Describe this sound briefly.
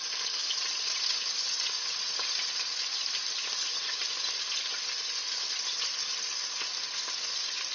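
Pork tenderloin pieces searing in hot oil.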